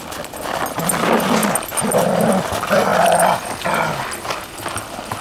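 Dogs growling during rough play-fighting, in a few short low bouts.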